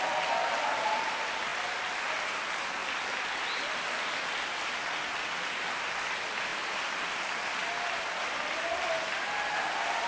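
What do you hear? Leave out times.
Audience applauding steadily, with a few short cries from the crowd standing out above the clapping.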